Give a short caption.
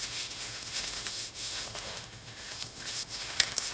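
Plastic hand-mask gloves, moist with lotion inside, crinkling and rustling as the gloved hands rub, squeeze and flex against each other, with irregular small clicks.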